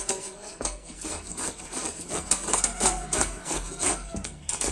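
Peeled bottle gourd being grated on a flat stainless-steel grater: repeated rasping strokes, about two a second, as the gourd is rubbed up and down the blades.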